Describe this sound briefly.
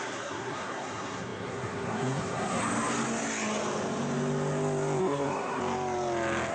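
Race car engines passing one after another, a loud run of exhausts rising in pitch under acceleration and dropping back at gear changes.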